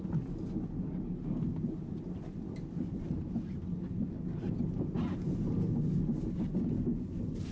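Steady low rumble inside a sleeper train carriage, with a few brief rustles and clicks from bedding and berth fittings being handled.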